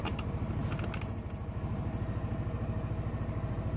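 Yamaha NMAX scooter's single-cylinder engine idling steadily, with a few light clicks in the first second or so as a panel screw is fitted back in.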